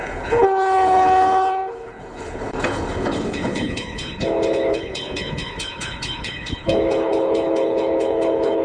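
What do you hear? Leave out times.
Diesel freight locomotive air horns sounding five blasts.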